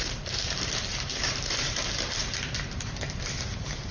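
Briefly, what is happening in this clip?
Plastic packaging crinkling as it is handled in the hands, a dense run of small, irregular crackles.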